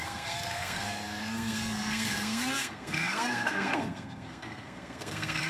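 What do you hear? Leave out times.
Two-stroke snowmobile engine revving hard at high throttle, its pitch climbing as the sled speeds toward a jump.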